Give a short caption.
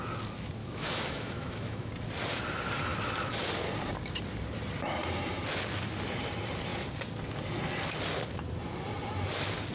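Steady low vehicle rumble, with irregular rustles and soft knocks over it.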